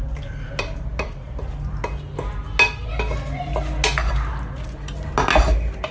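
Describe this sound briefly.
Wooden spoon stirring a dressed broccoli and tomato salad in a glass bowl: soft rustling of the salad with irregular clicks and knocks of the spoon against the glass.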